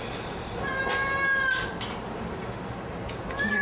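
Domestic cat meowing twice while being held: one drawn-out meow about a second in, and another starting near the end.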